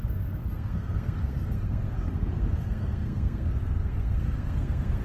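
Steady street traffic noise with a constant low rumble, from cars and tuk-tuks moving along the road.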